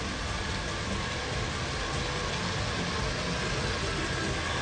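Heavy rain pouring down onto a flooded street and parked cars, a steady dense hiss.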